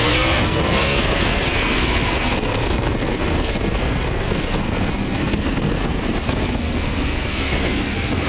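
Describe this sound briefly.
Motorcycle engine running as the bike rides through town, with wind noise on the helmet-mounted microphone.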